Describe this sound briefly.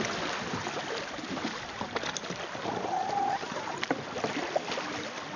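Paddling an inflatable canoe: paddle blades dipping and splashing in the river.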